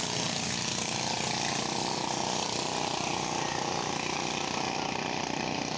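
Engines of two racing banca outrigger boats, one 14 hp and one 12 hp, running flat out in a steady, rapid buzz.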